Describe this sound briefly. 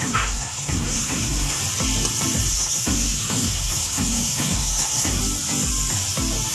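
Thai curry paste of pounded chillies, shallots, garlic and lemongrass sizzling steadily in a hot wok as it is fried, with a metal spatula scraping and clicking against the pan now and then.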